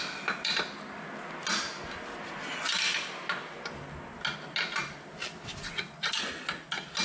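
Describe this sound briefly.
Irregular metallic clicks and clinks of a hand tool working a radiator hose clamp loose.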